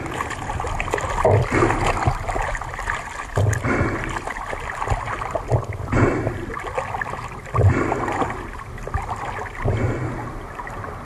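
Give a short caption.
Water gurgling, sloshing and splashing as a diver swims toward the beach through a strong current, in uneven bursts.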